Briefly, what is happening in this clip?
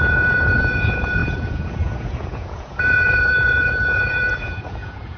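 Warning signal of a turning pedestrian swing bridge.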